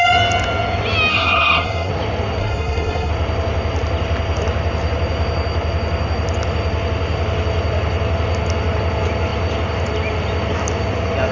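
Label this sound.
train horn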